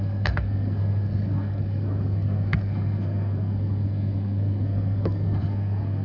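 A steady low hum, with a few light clicks and scrapes as a silicone spatula stirs thick mashed purple yam and coconut cream in a metal saucepan.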